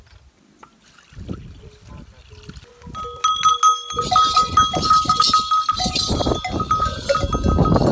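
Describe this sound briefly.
Cattle moving about with bells clinking and jangling, over a heavy low rumble.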